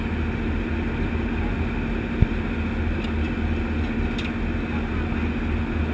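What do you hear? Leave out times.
Steady low hum of a boat's engine running at a constant speed.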